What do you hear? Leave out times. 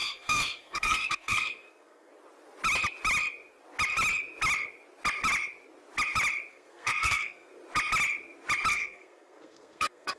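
Lure-call recording of a mandar (peruk) rail: a long series of loud, sharp call notes.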